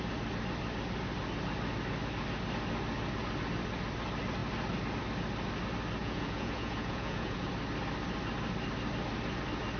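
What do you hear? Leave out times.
International 4600 dump truck's naturally aspirated 7.3 IDI V8 diesel running steadily, a constant engine drone with no change in speed.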